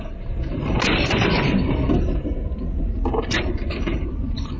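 Jeep Wrangler Rubicon crawling in first gear over a snowy, rutted trail, heard from inside the cab: a steady low engine and drivetrain rumble with sharp knocks and rattles, a cluster about a half to two seconds in and another about three seconds in.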